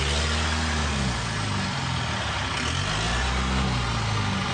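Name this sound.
Jeep engine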